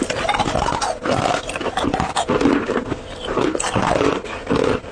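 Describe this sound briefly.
Crushed flavoured ice chewed close to clip-on microphones: a rapid, uneven run of crisp crunches and cracks, with short pauses between mouthfuls.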